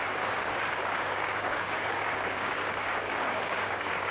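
Audience applauding steadily, a dense even clatter of many hands, over a low steady hum.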